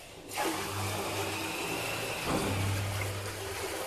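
Water poured from a plastic bucket into a new one-piece ceramic toilet bowl, a steady splashing rush that starts about half a second in. The bowl is being filled as a leak test of the freshly set floor-mount toilet.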